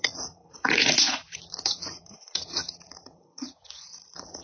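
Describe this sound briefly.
Thick slime being squeezed, poked and stretched by hand: irregular sticky crackles, pops and squelches.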